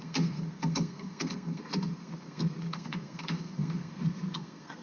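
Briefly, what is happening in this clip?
Hand work on the Mercedes SLK230 Vario roof's flip-shelf mechanism.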